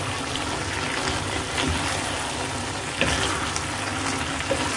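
Black bean stew sizzling low in a non-stick frying pan while a wooden spoon stirs chopped coriander through it, with a couple of short spoon scrapes against the pan.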